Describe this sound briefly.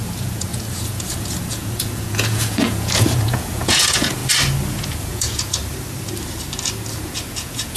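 Metal clinks and knocks of parts being handled on a steel workbench while a Harley-Davidson Evolution engine's aluminium crankcase is assembled.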